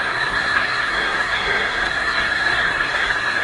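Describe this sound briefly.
Steady mechanical hum with a constant high whine, unchanging throughout.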